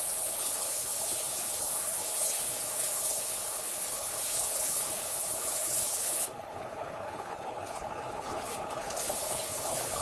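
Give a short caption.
Sandpaper held by hand against a redwood vase blank spinning on a wood lathe, giving a steady rubbing hiss over the lathe motor's steady hum.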